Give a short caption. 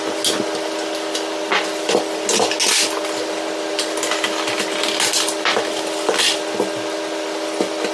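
Irregular clicks, snaps and knocks of the plastic housing of a Nespresso coffee machine being handled and pried apart, some with a metal tool. A faint steady hum runs underneath.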